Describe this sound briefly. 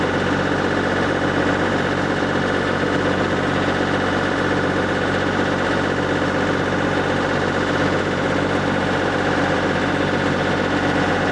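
Motorboat engine running at a steady speed, heard from on board the moving boat as an even, unchanging drone.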